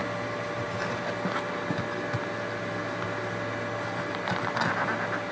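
Glass print plate scraping and clicking on the machine bed as it is turned by hand, in a short run of sounds about four seconds in, over a steady machine hum with a couple of fixed tones.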